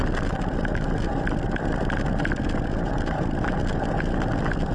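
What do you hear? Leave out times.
Steady wind rushing over the microphone of a camera mounted on an e-mountain bike rolling along asphalt, with tyre rumble and small rattles from the bike.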